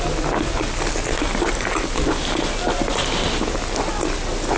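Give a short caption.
Close-up eating sounds: a person chewing, with irregular crisp crunches and wet mouth clicks.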